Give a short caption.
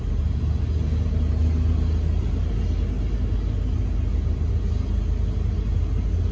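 Bus engine and road rumble heard from inside the cabin while driving in slow traffic. The low rumble is steady and swells several times as the engine pulls harder.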